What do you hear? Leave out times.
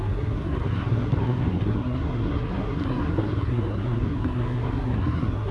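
Motorcycle engine running at low speed, heard from the rider's seat, with a steady low drone that shifts a little as the throttle changes.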